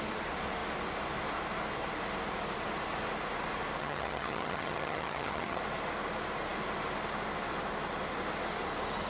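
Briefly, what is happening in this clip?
Steady ride noise aboard a Hong Kong double-deck electric tram running on its street rails, mixed with road traffic and a double-deck bus close ahead.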